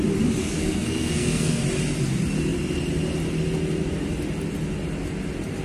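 A steady low engine rumble, swelling slightly about half a second in and then slowly easing off.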